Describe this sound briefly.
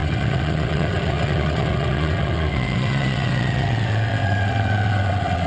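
Late model stock car's V8 engine heard from inside the cockpit at racing speed, its pitch rising and falling repeatedly with the throttle through the turns.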